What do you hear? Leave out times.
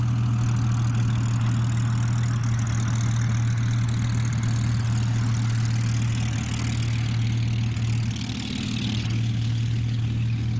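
Rolls-Royce Merlin III V12 engine and propeller of a Hawker Hurricane Mk.I running at low power as the fighter taxis on the ground, a steady low drone.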